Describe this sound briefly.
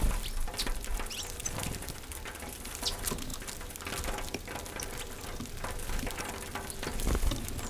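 A flock of saffron finches feeding on grain on a wooden platform feeder: a scatter of small pecking taps and scuffles on the board, with short high chirps now and then.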